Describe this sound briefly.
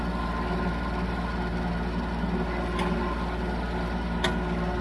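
Kubota L3901 compact tractor's three-cylinder diesel engine running steadily.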